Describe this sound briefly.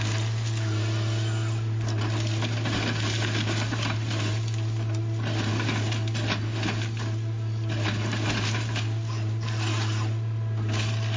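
Tigercat 855C harvester's engine drones steadily, heard from inside the cab, with a higher whine rising and falling above it. Frequent cracking and crunching of wood and branches come from the LogMax 7000 head as it grips and processes hardwood stems.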